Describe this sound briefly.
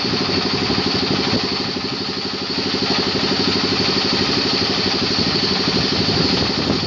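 Large band sawmill cutting through a log, over the steady running of the engine that drives it, with a steady high whine above the engine's hum.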